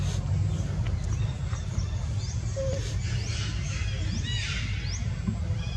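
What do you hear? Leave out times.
Outdoor ambience of birds calling.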